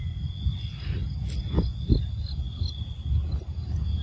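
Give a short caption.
Insects chirring in a steady high-pitched drone with a faint pulse, over a low rumble. A few short clicks.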